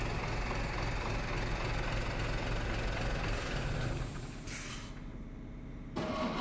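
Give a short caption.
Karosa 700-series bus's rear-mounted diesel engine running.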